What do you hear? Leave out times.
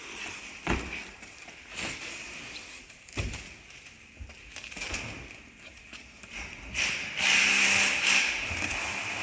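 Black stretch film being pulled off a hand-held roll and wrapped around a pallet load.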